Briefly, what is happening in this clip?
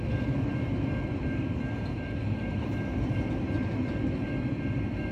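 A freight train's empty log wagons rolling past over a level crossing.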